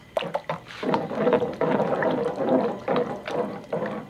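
Metal ladle stirring noodle soup in a pan: liquid sloshing, with irregular knocks and scrapes of the ladle against the pan.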